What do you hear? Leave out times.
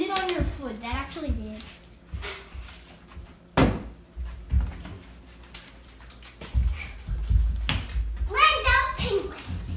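Plastic water bottle being flipped and thudding down again and again, about ten sharp knocks and clatters spread out.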